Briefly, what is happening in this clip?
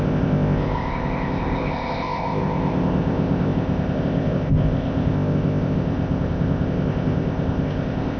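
Steady electrical hum and hiss from the hall's microphone and sound system, held at two low pitches.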